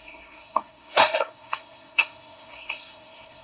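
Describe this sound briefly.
Steady, high-pitched insect chorus, with a few sharp knocks scattered through it.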